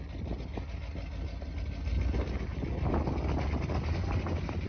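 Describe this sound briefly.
The 1973 Chevrolet C65 grain truck's gasoline V8 running with a steady low rumble, getting louder in spells several times as the engine is revved or put under load.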